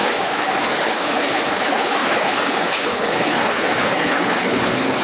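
Dyson Cinetic Big Ball Animal upright vacuum running steadily on carpet with freshly fitted brush bars. A click a little over two and a half seconds in comes as the handle is tipped back and the motorised brush bar comes on, and it keeps running smoothly, the way it is supposed to sound.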